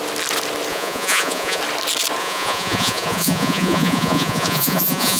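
Scattered light clicks and rustles of a backpack being set down and small camping gear being handled by hand, with a denser rustle partway through, over a faint steady hum.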